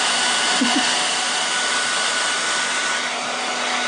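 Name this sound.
hair dryer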